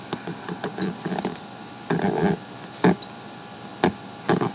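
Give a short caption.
Ballpoint pen writing on paper: faint scratching strokes in short runs.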